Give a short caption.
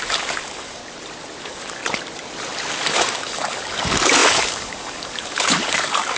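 Small lake waves lapping at the shore.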